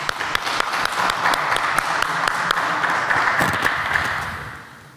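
Applause: sharp hand claps about four a second for the first two and a half seconds over a softer wash of clapping, which dies away over the last second or so.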